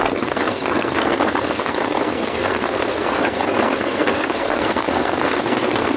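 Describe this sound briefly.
Steady wind rush over the microphone on a moving Suzuki GN125 motorcycle, with its single-cylinder engine and road noise underneath.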